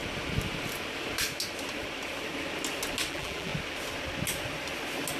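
Plastic screen bezel of a Dell Latitude E6440 laptop being pried off by hand: a scattering of light, irregular clicks as its snap clips come loose.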